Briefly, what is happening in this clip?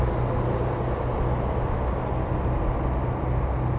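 Diesel semi trucks pulling trailers driving past in convoy: a steady low engine drone with tyre and road noise, its pitch and mix shifting a few times as one truck gives way to the next.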